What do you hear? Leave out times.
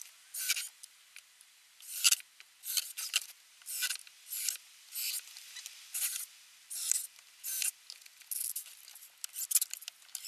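Short offcuts of thermo-treated wooden sauna panel being handled and set in place around a wooden box frame: irregular light clacks, taps and scrapes of wood on wood, in quick clusters with brief pauses.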